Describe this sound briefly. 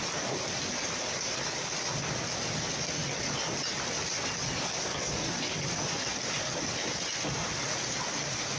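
Hailstorm: hail and rain pelting down without letup, a dense patter of small impacts over a steady hiss.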